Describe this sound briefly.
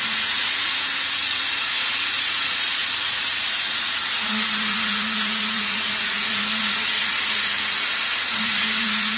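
CNC milling machine's endmill cutting a metal block under a coolant jet: a steady hiss.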